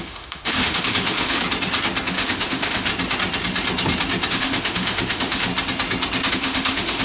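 A hospital bed being lowered by its electric motor: a click about half a second in, then a steady mechanical whirr with a fast, even ticking.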